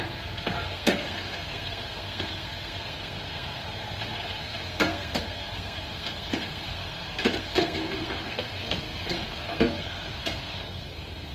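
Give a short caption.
Mandazi dough pieces deep-frying in hot oil, with a steady sizzle.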